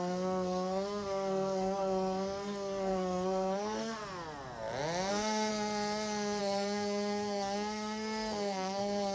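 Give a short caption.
Gas chainsaw running at high speed as it cuts into an old wooden utility pole, its pitch sagging each time the chain bites.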